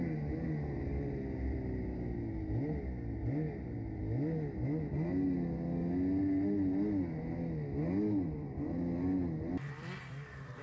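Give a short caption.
Ski-Doo Summit 850 snowmobile's two-stroke engine running hard in deep powder, its revs rising and falling over and over.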